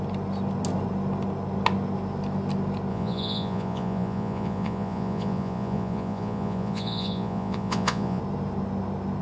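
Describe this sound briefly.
A small screwdriver and the plastic housing of a Lenovo phone give sharp little clicks and taps now and then as the back screws are worked loose, over a steady low hum.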